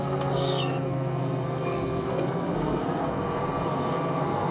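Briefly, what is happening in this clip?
An engine runs steadily.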